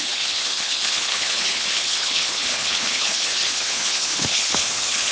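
Onion-tomato masala sizzling steadily as it fries in a pan, with two light taps close together near the end.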